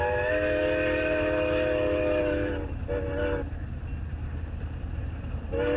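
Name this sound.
steam whistle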